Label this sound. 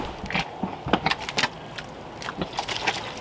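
pig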